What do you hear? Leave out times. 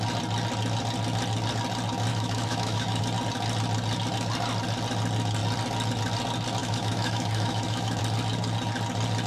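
Cammed OBS Chevrolet pickup engine idling steadily through long-tube headers and a 2½-inch exhaust with an X-pipe, shortly after a cold start.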